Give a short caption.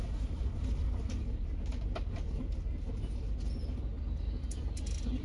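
Steady low rumble of the ferry's engines heard inside the passenger cabin while the boat waits at the pier, with faint passenger chatter and a few light clicks.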